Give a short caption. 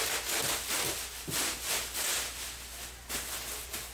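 Trading-card box packaging being handled.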